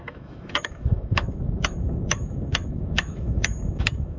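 Hammer striking a makeshift metal drift at the masthead, about two sharp taps a second with a brief metallic ring, knocking out the forestay pin.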